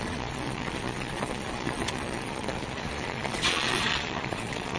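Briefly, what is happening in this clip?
Steady hiss of light rain, with a few scattered knocks and rustles.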